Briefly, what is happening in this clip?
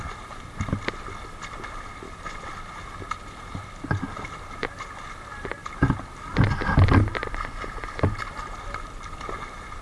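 Pool water splashing and lapping as a swimmer swims front crawl close by, over a steady faint hum.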